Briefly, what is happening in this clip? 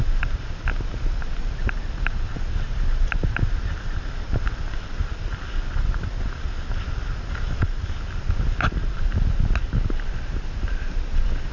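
Low rumble of wind and handling on a hiker's camera microphone.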